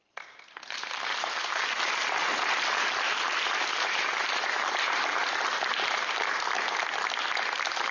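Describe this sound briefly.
Audience applauding.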